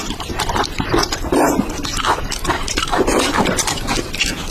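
Close-up eating sounds: slurping and chewing of wide buckwheat noodle sheets, a run of short, irregular wet smacks and slurps, the strongest about a second in.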